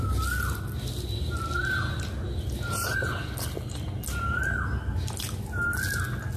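Fingers squishing and mixing rice with curry on a metal plate, in soft wet strokes. A short rising whistled call repeats steadily about every second and a half.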